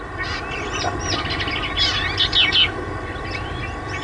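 Many birds calling at once, with overlapping chirps and whistles that are busiest and loudest a couple of seconds in, over a faint steady high hum.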